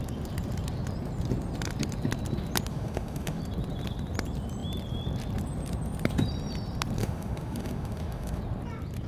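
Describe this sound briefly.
Small fire of dry twigs and branches crackling, with irregular sharp snaps and pops over a low steady background noise.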